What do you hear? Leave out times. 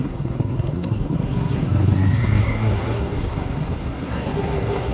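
Vehicle engine and road noise.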